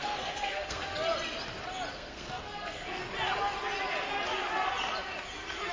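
A basketball being dribbled and players' sneakers squeaking on the hardwood court, over the chatter of a gym crowd. The squeaks come as many short, separate chirps.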